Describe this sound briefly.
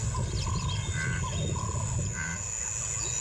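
Outdoor bush ambience.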